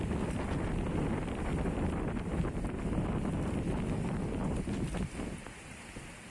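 Typhoon winds buffeting the microphone over heavy rain. The low rumble of the gusts eases about five seconds in, leaving mostly the hiss of the downpour.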